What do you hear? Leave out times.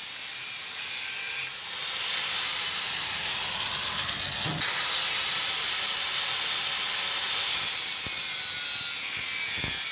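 Angle grinder with a thin 125 mm, 0.8 mm-thick Type 42 cut-off wheel cutting through steel: a loud, high-pitched screech of the abrasive wheel on metal.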